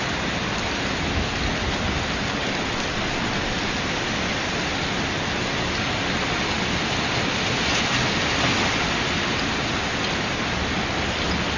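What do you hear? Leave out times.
Steady rain falling on standing water and a wet concrete ledge: a continuous even hiss, with a few louder single drops here and there.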